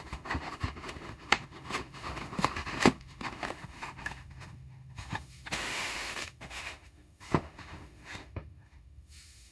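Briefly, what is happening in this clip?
White card box being folded by hand, its flaps pressed and tucked in: many small clicks, creases and papery rustles.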